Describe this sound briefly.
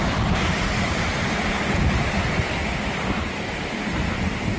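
Mountain creek rushing and cascading over rocks: a steady rush of water.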